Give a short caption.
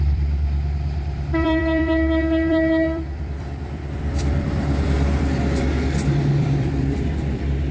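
EMD J16CW/AC diesel locomotive hauling a passenger train.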